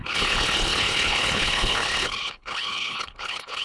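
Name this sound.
impact wrench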